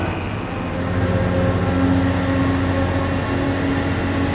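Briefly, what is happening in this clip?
A heavy vehicle's engine running with a steady low hum.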